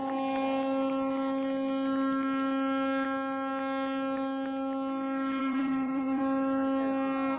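A ship's horn sounding one long, steady blast that cuts off abruptly near the end.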